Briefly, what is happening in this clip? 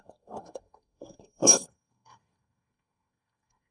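Steel tools clinking against the metal of a motorcycle front fork leg as an 8 mm T-handle wrench and hex key are fitted and turned on the fork's bottom Allen bolt.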